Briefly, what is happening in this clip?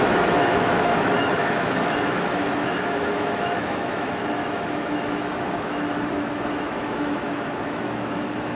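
An Amtrak Acela Express electric trainset runs through the station past the platform.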